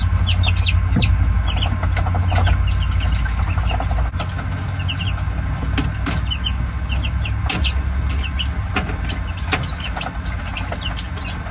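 Newly hatched chicks and ducklings peeping, many short high chirps over and over, with a few sharp clicks in between.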